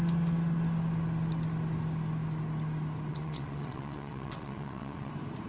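Boeing 737-800 cabin noise while taxiing: the CFM56 jet engines and airframe make a steady rumble. A low hum over it eases slightly in pitch and fades out about three and a half seconds in.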